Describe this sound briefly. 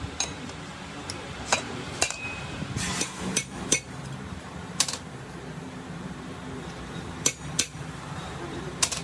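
Metal tools striking and clinking against a steel tractor clutch disc and its hub: sharp taps at irregular intervals.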